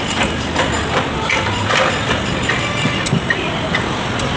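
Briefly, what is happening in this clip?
Light metallic clinks and taps of steel parts being handled and set down on a workbench during propeller-shaft reassembly.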